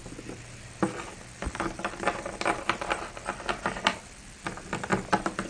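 Small plastic Littlest Pet Shop toy figures tapped along a wooden tabletop in quick runs of light taps, with a few louder knocks, as a hand hops them across the play set.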